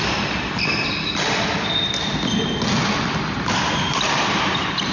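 Badminton rally: rackets hitting the shuttlecock several times, sharp smacks a second or two apart. Short high squeaks of shoes on the wooden court floor come between the hits.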